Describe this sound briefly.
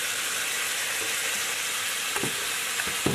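Chicken and onion sizzling in a frying pan, a steady hiss of frying.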